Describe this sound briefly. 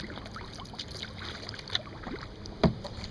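Kayak paddle strokes.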